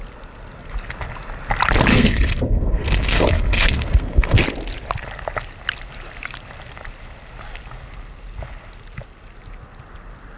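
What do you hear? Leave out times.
Ocean surf washing over and around a camera held at water level: breaking waves and foam come in irregular loud surges, with quieter sloshing between them. At times the camera goes under the water.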